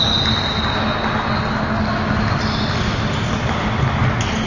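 A ball bouncing and players moving on an indoor court, over a steady low hum.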